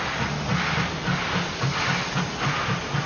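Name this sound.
steam train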